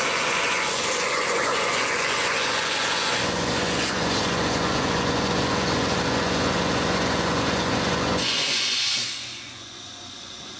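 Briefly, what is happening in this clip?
CNC plasma cutter cutting steel plate.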